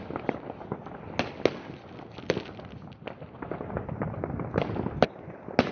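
New Year's Eve fireworks and firecrackers going off all around: a continuous crackle of many distant bangs, with sharper, louder bangs every second or so.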